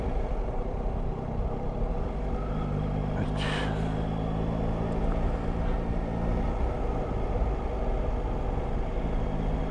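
Yamaha Tracer 9 GT's three-cylinder engine running at a steady road pace under wind rumble on the camera, with a short burst of hiss about three seconds in.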